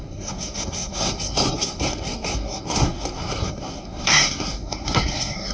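Kitchen knife sawing back and forth through the crisp crust of a freshly baked white tin loaf, in a quick run of scratchy strokes. Two sharper, louder strokes come about four and five seconds in.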